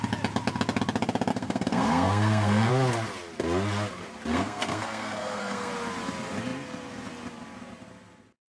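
Trials motorcycle engine chugging at low revs with a rapid even beat, then a few sharp throttle blips about two seconds in with the revs swinging up and down, followed by a long fall in pitch as the revs die away. The sound cuts out briefly near the end.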